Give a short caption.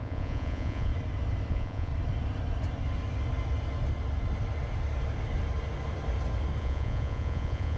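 Game-drive vehicle on the move: a steady low engine drone with road rumble, the engine note shifting a little now and then.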